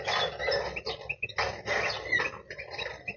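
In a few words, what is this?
bird chicks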